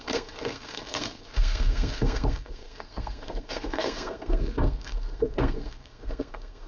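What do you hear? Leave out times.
Hands unsealing and opening Panini Immaculate Football card boxes: cardboard lids and inner trays knocking and sliding, and plastic wrapping crinkling and tearing, in an irregular run of clicks, taps and rustles.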